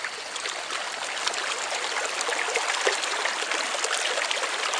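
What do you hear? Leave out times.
Running water, like a small stream.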